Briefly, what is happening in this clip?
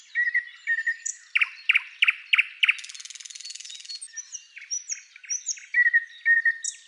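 Thrush nightingale singing loudly in short, varied phrases. The phrases mix fast runs of repeated notes, single whistled notes and several harsh rasps, with brief pauses between them.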